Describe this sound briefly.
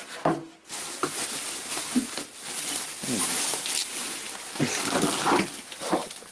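Unpacking noise.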